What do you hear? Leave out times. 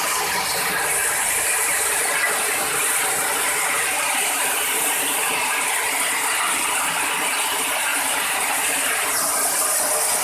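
Iron hammer mill for grinding grain into flour, running steadily: a loud, continuous mechanical clatter with a steady hum under it.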